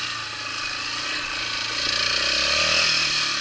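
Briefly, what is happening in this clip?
Yamaha Raptor 350 ATV's single-cylinder four-stroke engine running on the trail.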